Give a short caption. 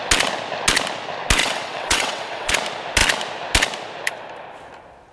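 Suppressed Krebs custom VEPR 12 short-barreled 12-gauge semi-automatic shotgun firing about ten shots. The first stands alone.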